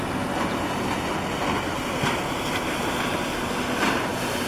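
Small motorboat running past on the water, with steady wind on the microphone and small waves lapping at the shore.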